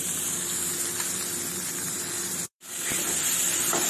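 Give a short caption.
Chopped tomatoes sizzling in hot ghee in a kadhai.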